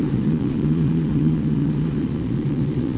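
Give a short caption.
Boeing 777-9's GE9X turbofan engines running steadily at low thrust as the airliner taxis: an even, unchanging drone with a fainter hiss above it.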